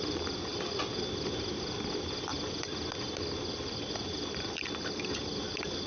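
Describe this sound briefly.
Night insects chirping in a fast, steady trill.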